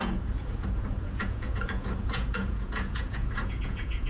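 Light, irregular metallic clicks as a washer and arbor nut are threaded by hand onto a table saw's blade arbor, with the blade shifting against it.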